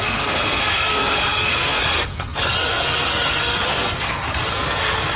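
Electric motors and gearboxes of radio-controlled toy dump trucks whirring under load as they strain against a tow chain, with a short break about two seconds in.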